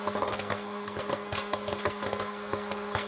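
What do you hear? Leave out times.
Hot-air popcorn machine running: its hot-air fan motor hums steadily while kernels pop in quick, irregular cracks and are blown out of the chute.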